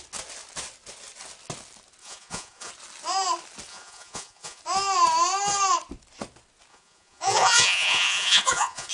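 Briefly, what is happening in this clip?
Baby babbling and squealing giddily in high, wavering bursts with pauses between.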